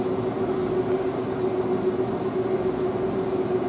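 Plastic hamster wheel spinning steadily as a hamster runs in it: a continuous whirring rumble over a constant low hum.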